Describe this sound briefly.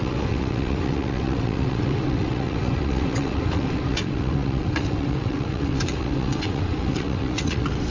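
Two metal spatulas tapping, scraping and chopping on the steel cold plate of a rolled-ice-cream machine, chopping an Oreo into the freezing cream base.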